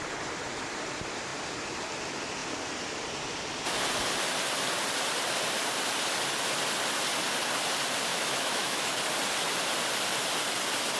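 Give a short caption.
Rushing water of a rocky trout stream tumbling over small cascades, a steady hiss.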